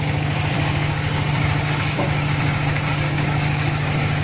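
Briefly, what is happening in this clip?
Large band sawmill cutting a teak log: steady loud machine noise with a rapid rattle.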